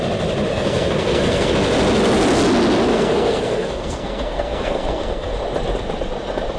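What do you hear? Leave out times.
NZR Ja class 4-8-2 steam locomotive working towards the microphone and past it, its exhaust and running gear sounding steadily.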